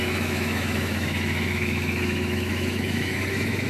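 Truck diesel engines running at low revs, a light truck rolling slowly past close by. A steady, even engine hum.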